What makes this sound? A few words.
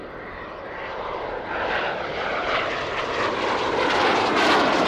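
jet aircraft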